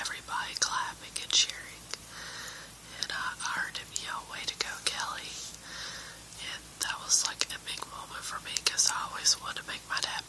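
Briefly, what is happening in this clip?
A woman whispering softly throughout, with sharp hissing consonants, over a faint steady low hum.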